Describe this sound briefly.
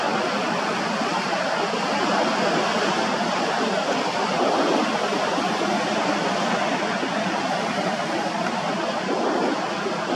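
Steady rushing hiss of the sea's surf, with small swells in loudness and no distinct breaks.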